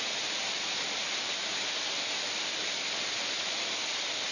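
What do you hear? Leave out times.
Waterfall pouring down onto wet rock ledges: a steady rush of falling, splashing water with a strong hiss, unchanging throughout.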